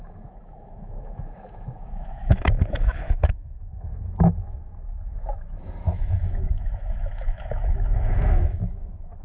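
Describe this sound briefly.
Underwater rumble and sloshing of water around a handheld camera as a snorkeler swims.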